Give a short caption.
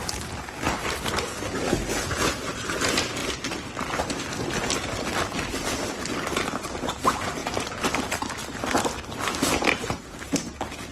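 Crinkling and rustling handling noise, dense with small clicks, from a backpack and its plastic packaging being handled.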